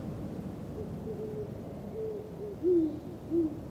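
A series of short, low hooting calls over a steady hiss. The last two, near the end, are louder and fall in pitch.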